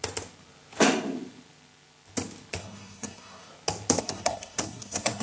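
Computer keyboard keys tapped while typing a word: scattered keystrokes, then a quicker run of them from about three and a half seconds in.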